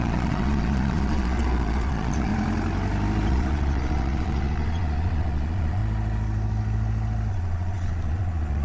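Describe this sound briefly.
Mahindra Arjun Novo tractor's diesel engine running steadily under load while it pulls a spring-tine cultivator through the soil.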